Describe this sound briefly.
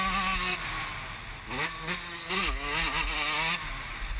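Motocross bike engine revving hard and easing off again and again, its pitch climbing through each gear and dropping back as the throttle closes for corners, heard from on board the bike.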